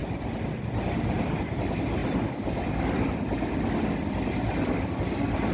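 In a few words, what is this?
train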